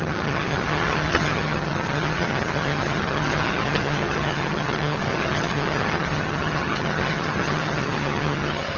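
Steady drone of a tile factory's packing line: conveyors and machinery running, with a low hum and a few faint clicks.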